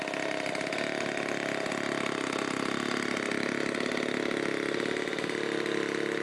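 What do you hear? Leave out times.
1949 Lombard OMS chainsaw's Homelite-built two-stroke engine running on its first start after a complete overhaul, with no bar or chain fitted.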